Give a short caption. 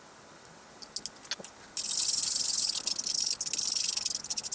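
A small tool scraping and stirring two-part adhesive on a flat plate.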